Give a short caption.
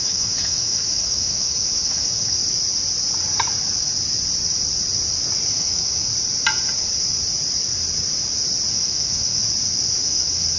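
Steady high-pitched drone of a rainforest insect chorus.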